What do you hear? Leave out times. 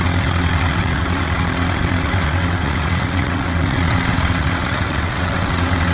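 Diesel tractor engines working steadily under load while a tractor-driven fodder harvester chops standing maize and blows it into a trolley, with a steady mechanical drone that grows gradually louder as the machines draw closer.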